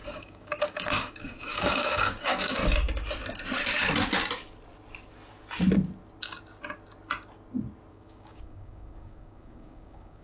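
Hand work on an electric bass: sharp clicks, clatter of small hard parts and rustling, with a low fading hum near the end.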